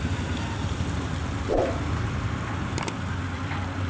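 Steady low rumble of heavy machinery running in the distance, with one sharp knock a little under two seconds in and a few quick clicks near the end.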